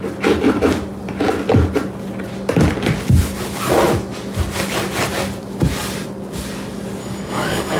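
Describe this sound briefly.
Countertop being wiped down with a disinfecting wipe: rubbing and scuffing, with scattered light knocks and clicks as the wipes canister is handled and set down.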